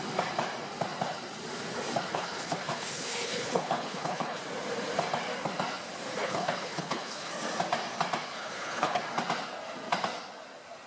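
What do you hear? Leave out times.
JR East 209 series 1000 electric commuter trains in motion. First a train moves along a platform, its motor whine rising in pitch over a rapid clack of wheels on rail joints.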